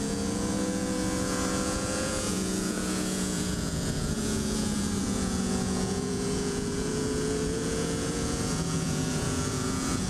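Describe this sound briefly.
Triumph Daytona 675's three-cylinder engine running hard, its pitch climbing through the gears and falling off into corners again and again, over steady wind rush.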